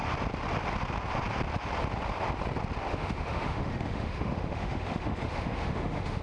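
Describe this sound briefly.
Motorcycle cruising at highway speed: a steady rush of wind over the microphone mixed with engine and road noise, unchanging throughout.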